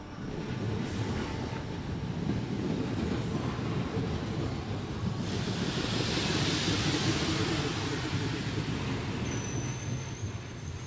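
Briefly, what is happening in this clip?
An electric commuter train runs along the station track.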